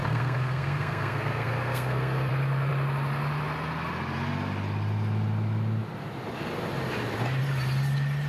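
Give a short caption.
Heavy truck diesel engine pulling away and accelerating through the gears.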